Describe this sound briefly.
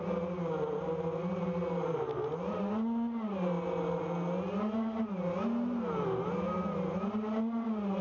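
Onboard sound of an FPV racing quadcopter's brushless motors and propellers, a loud whine whose pitch rises and falls over and over as the throttle is worked through turns.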